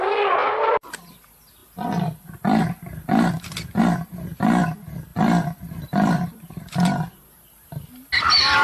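Leopard giving its sawing call: a string of about nine hoarse, rasping grunts at roughly two a second. It is preceded by the tail of an elephant call, and a donkey starts braying near the end.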